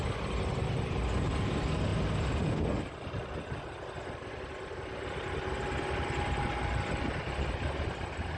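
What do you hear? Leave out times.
Diesel engine of a 2016 Freightliner Cascadia semi-truck idling steadily.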